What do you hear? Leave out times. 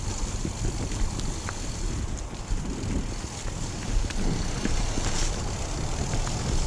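Mountain bike riding down a dirt singletrack: wind buffeting the camera microphone over a steady rumble of tyres on the trail.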